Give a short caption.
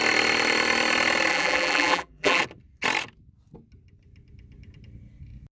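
Ridgid 18V cordless impact driver sinking a screw into a wooden deck board: a short burst.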